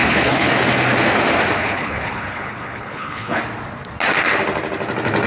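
Distant gunfire echoing across town: a sharp report with a long decaying echo a little past halfway, then a louder stretch of rapid rattling shots near the end, over a steady rushing noise that fades early on.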